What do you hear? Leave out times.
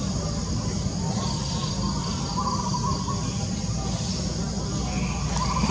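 Outdoor ambience.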